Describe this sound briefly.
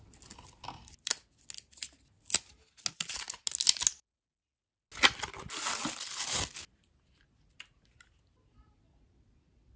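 Rustling, tearing and crinkling of cardboard and plastic packaging as a box of wireless earbuds is unboxed, with scattered clicks and taps from handling the box and the earbud case.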